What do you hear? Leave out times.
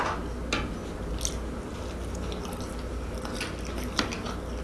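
Close-miked eating sounds: biting and chewing fried chicken rings and a slider burger, with scattered wet mouth clicks over a steady low hum.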